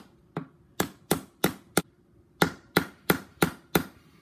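Claw hammer striking a wooden wedge, driving it into the kerf of a new axe handle to lock the head on: sharp knocks about three a second, six in a row, a short pause, then five more.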